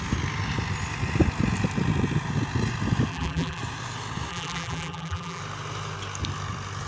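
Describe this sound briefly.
Wind buffeting the microphone outdoors, over a running vehicle engine.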